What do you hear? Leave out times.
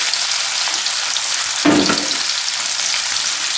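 Masala-coated whole fish shallow-frying in hot oil on a tawa: a steady, dense sizzle. A few short knocks sound over it.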